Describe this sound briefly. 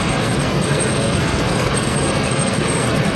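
Ilyushin Il-76TD-90VD's jet turbines running at a steady idle.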